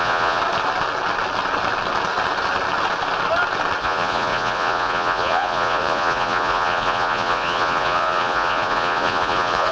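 Studio audience applauding steadily, with a few voices calling out over the clapping.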